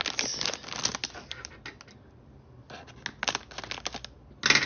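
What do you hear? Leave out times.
Metallic foil blind-box bag crinkling and crackling as it is handled and cut open with scissors.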